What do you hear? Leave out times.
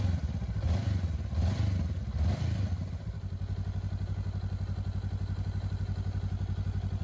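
2019 Honda CB500X's 471 cc parallel-twin engine idling steadily on fresh oil, just after an oil and filter change.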